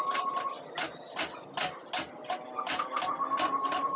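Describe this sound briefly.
Irregular sharp metal clicks and knocks as the oil tank is handled and fitted onto the steel stove frame.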